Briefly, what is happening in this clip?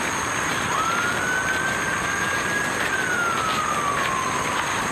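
Emergency vehicle siren in a slow wail, over a steady hiss. Each cycle rises quickly, holds high.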